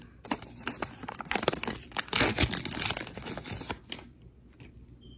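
A 2021 Panini Illusions trading-card pack wrapper being torn open and crinkled in the hands: a run of crackles that stops about four seconds in.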